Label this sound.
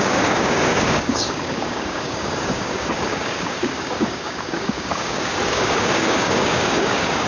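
ocean waves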